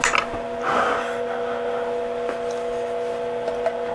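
Steady electrical hum from the powered Lionel toy-train layout while the train stands stalled by a slight derailment. A sharp click comes about a quarter second in, followed by a few faint ticks.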